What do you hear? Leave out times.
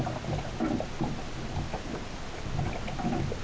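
Underwater ambience picked up by a camera in a waterproof housing on the seabed: a continuous muffled low rumble of moving water, with many small irregular clicks and knocks throughout.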